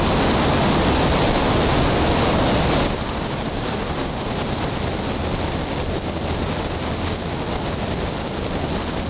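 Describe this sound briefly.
Wind rushing over the microphone of a bonnet-mounted camera on a BMW drift car, with the car's engine running underneath, loud and overloaded.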